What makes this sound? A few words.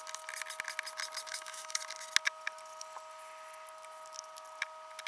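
tools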